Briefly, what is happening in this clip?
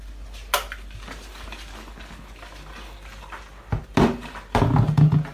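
Scattered clicks and knocks of things being handled.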